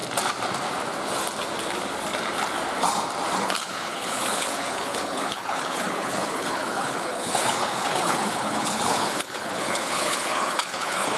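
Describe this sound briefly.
Ice hockey play: skate blades scraping and carving the ice, with sharp clacks of sticks and puck and occasional knocks against the boards.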